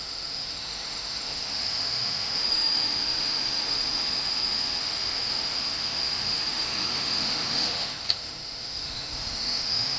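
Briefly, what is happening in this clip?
Homemade Arduino quadcopter's electric motors and propellers spinning up.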